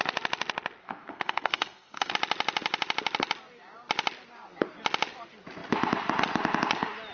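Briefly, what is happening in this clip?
Paintball markers firing long, rapid strings of shots in several bursts, with short gaps between strings.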